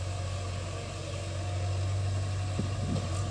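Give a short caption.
JCB tracked excavator's diesel engine running steadily as the machine digs and swings in wet mud.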